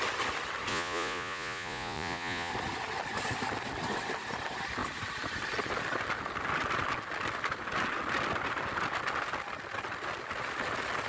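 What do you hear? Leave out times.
Express passenger train running at speed, heard from an open coach door: a steady rush of wind and wheels on the rails, with constant rapid clicking and rattling.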